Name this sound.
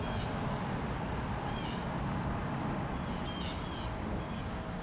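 bird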